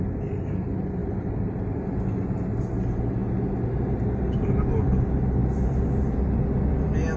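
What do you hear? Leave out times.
Car driving, heard from inside the cabin.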